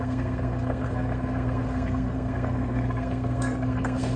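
Oyakodon broth with chicken, onion and egg simmering in a saucepan: steady soft bubbling over a low, even hum.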